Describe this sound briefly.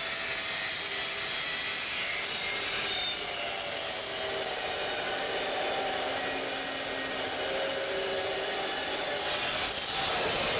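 Evolution Rage 2 carbide-tipped multipurpose chop saw cutting through square steel tubing.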